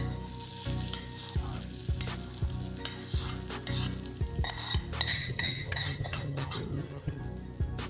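Hot ghee tadka sizzling as it is scraped out of a small steel pan onto dal with a metal spoon. Many sharp clicks and scrapes of the spoon against the pan run through the sizzle.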